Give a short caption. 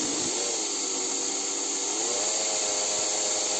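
Washing machine motor driving a homemade chainsaw bar and chain from a speed controller.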